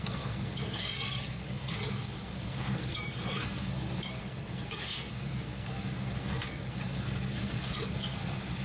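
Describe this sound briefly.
A metal ladle stirring and scraping meat in a large pot on a gas stove, with the food sizzling.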